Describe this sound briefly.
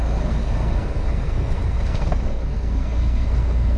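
Semi truck's diesel engine and road noise heard from inside the cab while driving: a steady low rumble, with a few brief knocks.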